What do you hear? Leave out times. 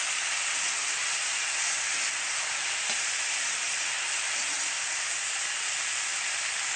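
Parboiled cauliflower florets sizzling in hot oil with fried onions and spices in a cast-iron kadai, a steady frying hiss, while a perforated steel spatula stirs them.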